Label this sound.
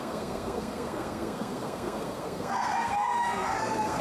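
rooster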